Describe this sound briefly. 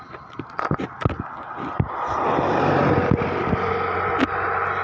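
Coach bus driving past close by.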